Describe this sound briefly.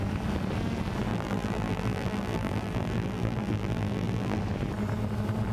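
DJI Phantom 2 quadcopter's electric motors and propellers giving a steady drone-like hum, picked up by the camera carried on it, with wind buffeting the microphone.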